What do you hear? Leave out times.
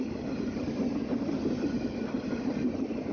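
Empty intermodal container flat wagons of a freight train running past close by at speed: steady, loud wheel-on-rail noise.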